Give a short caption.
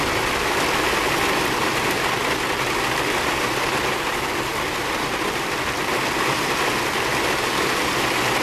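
Heavy rain falling on a car's roof and windshield, heard from inside the car as a steady, even rush of noise. A low steady hum runs underneath.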